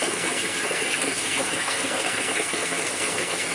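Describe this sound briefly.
Steady rush of running water, with the wet squelching of soapy hands lathering a baby monkey's fur.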